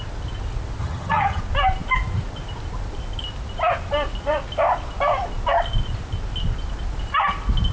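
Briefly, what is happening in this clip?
Beagles barking in quick bursts of short chop-mouth barks while running a rabbit, several barks to a burst with pauses between.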